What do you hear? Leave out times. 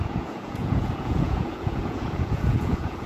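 Low, uneven rumbling background noise with no clear pitch or distinct knocks, swelling and easing from moment to moment.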